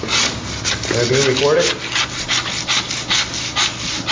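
Long-handled floor scraper rasping along a concrete floor joint in repeated strokes, about two to three a second, shaving off the excess cured polyurea joint filler flush with the surface.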